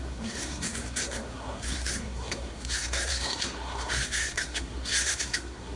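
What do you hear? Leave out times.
George Butler 6/8 Sheffield straight razor scraping through lathered stubble on the neck and chin in a quick run of short strokes, each a faint, crisp rasp, over a steady low hum.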